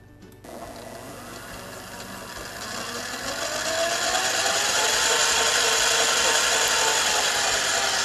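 Tramontina by Breville stand mixer switched on about half a second in, its motor whine rising and growing louder over the next few seconds as the speed dial is turned up, then running steadily. It is beating cake batter after the second addition of sugar.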